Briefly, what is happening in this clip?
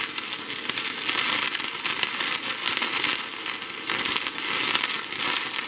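Stick welding with a 6013 rod.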